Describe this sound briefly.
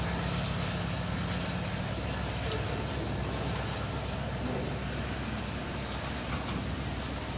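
Diesel freight locomotive passing close by.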